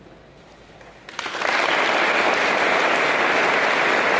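Audience applauding, breaking out suddenly about a second in and holding as steady clapping.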